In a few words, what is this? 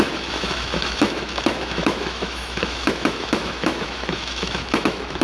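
fireworks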